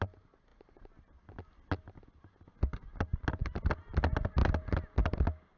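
Paraglider pilot's boots crunching on loose volcanic gravel during a launch: a few scattered steps, then a fast run from about two and a half seconds in that stops suddenly just before the end as the feet leave the ground, followed by a faint steady rush of wind.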